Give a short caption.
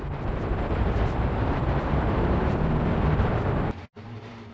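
City street traffic noise, loud and low-pitched with a wavering engine drone.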